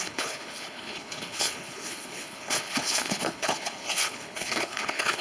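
Paper and cardstock pages of a handmade flip book being handled and turned by hand: soft rustles and light taps, a few a second.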